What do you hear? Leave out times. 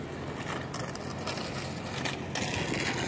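Child's kick scooter rolling on a concrete walkway.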